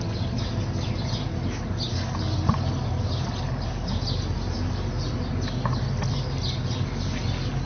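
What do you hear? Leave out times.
Small birds chirping rapidly and continually over a low steady rumble.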